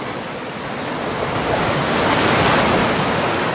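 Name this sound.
ocean waves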